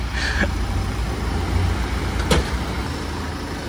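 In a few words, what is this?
vehicle engine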